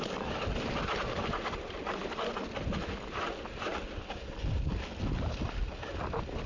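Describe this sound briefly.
Mountain bike clattering and rattling over a rocky trail, with many sharp knocks from the wheels hitting stones, under steady wind buffeting on the action-camera microphone.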